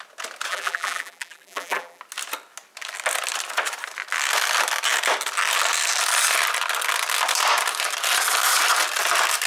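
Clear plastic blister tray of a McFarlane Toys Spawn action figure package crackling and crinkling as it is bent and pried apart by hand. Scattered crackles at first, then loud continuous crinkling from about halfway.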